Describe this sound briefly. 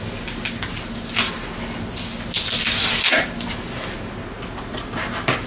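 Cardboard shipping box and its packing being handled: scattered rustles, scrapes and sharp taps as taped-down packing is pulled loose and the contents lifted out.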